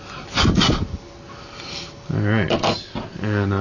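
Two sharp metallic clicks from fly-tying scissors, about half a second apart, just under a second in; a man's low voice follows in the second half.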